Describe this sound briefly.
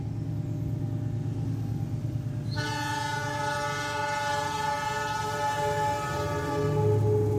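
Diesel locomotive sounding its air horn in two blasts.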